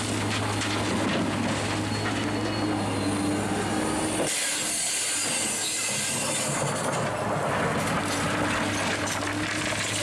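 Liebherr R944 crawler excavator working, its diesel engine running steadily with a low hum while gravel spills from its bucket into a dump truck's steel bed. About halfway through the engine hum drops away for a few seconds under a harsh, high hiss, then comes back.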